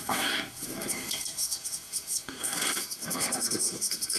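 Cotton swab rubbing and scratching over the rubber keypad of a Nokia 6310i, wiping grime off the keys: faint, quick scratchy strokes.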